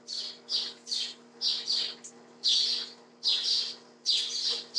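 A bird calling over and over in short chirps, about two a second.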